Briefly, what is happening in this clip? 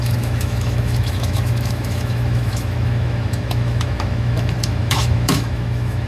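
A steady low hum with scattered clinks and knocks of kitchen utensils.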